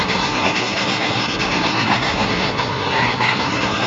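Brown coloured pencil shading on paper: a steady run of quick, short scratchy strokes of the pencil lead rubbing across the sheet.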